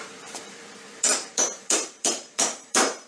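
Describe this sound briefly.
Hammer striking the steel hinge pins, knocking the cut pins out of a Jeep door hinge.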